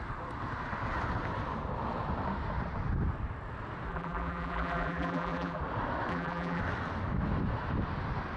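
Aircraft flying low overhead: a loud, steady rushing engine noise that swells and eases, with a few short low thumps.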